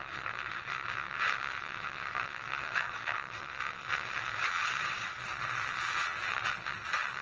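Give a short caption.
Typhoon wind and heavy rain beating on a corrugated metal roof, whose damaged sheet has been torn open. It makes a loud, steady rushing noise with frequent short clatters throughout.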